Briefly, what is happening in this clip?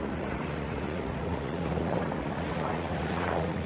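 HH-60 Pave Hawk helicopter flying past.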